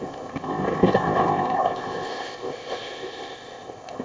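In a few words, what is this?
scuba bubbles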